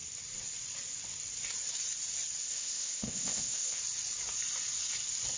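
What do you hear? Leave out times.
Scrambled eggs and shredded chicken sizzling in a frying pan, with the scraping and tapping of a wooden spatula stirring them.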